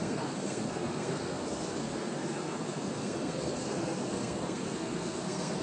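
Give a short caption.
Steady, even rushing background noise, like machinery or ventilation running in a large room, unchanged in level throughout.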